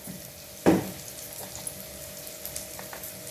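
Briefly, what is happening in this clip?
Chicken pieces, onion and garlic frying gently in oil in a non-stick wok, under a faint steady hum.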